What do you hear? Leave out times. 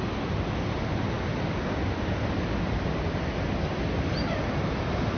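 Mountain stream rushing and cascading down a rocky gorge, a steady rush of water.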